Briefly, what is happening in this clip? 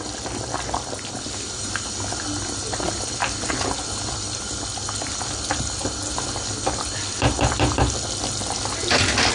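Pot of tomato-based beef stew simmering, a steady bubbling.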